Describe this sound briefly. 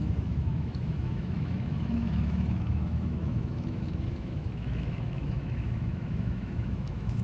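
Cruiser and touring motorcycles riding past in a steady stream, their engines giving a continuous low rumble that swells a little as each bike goes by.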